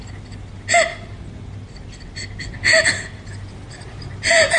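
A person's short breathy vocal sounds, one about a second in, one about three seconds in and a quick pair near the end, over a faint low hum.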